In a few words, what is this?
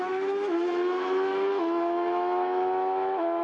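drag motorcycle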